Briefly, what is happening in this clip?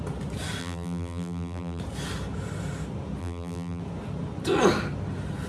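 A man breathing hard while doing dumbbell wrist curls.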